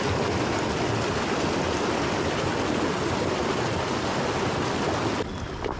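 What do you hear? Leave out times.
Creek water rushing.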